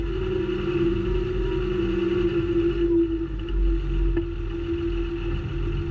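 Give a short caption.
John Deere 6930 Premium tractor's six-cylinder diesel engine running steadily, heard close up from a camera mounted on the tractor: a constant mid-pitched drone over an uneven low throb.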